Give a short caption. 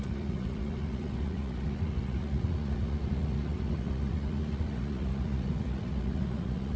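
FSO Polonez heard from inside its cabin while cruising.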